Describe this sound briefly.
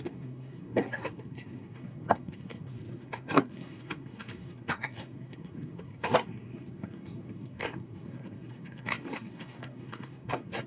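Dishes being washed by hand.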